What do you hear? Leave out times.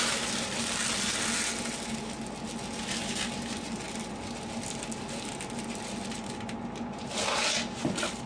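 Dry rice poured from a plastic cup into a plastic food container.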